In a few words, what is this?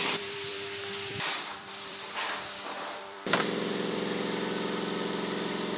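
spray, motor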